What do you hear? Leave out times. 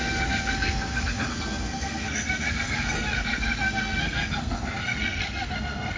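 Sydney Trains Tangara electric train pulling out of the platform and gathering speed, with the whine of its electric traction equipment and the running of wheels on rail.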